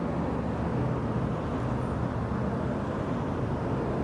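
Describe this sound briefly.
Steady street traffic noise, an even rumble and hiss throughout.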